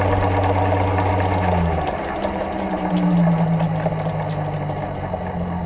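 Home-built 12-volt Adams-type pulse motor driving a small pressure water pump through a gear reduction, running with a steady mechanical hum and fast clicking. About two seconds in, the hum changes pitch and grows a little quieter as the motor's speed is turned down from full.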